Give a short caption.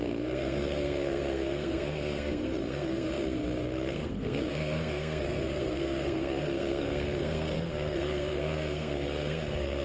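A 2008 Honda TRX450R ATV's single-cylinder four-stroke engine under way, its revs rising and falling continually as the throttle is worked.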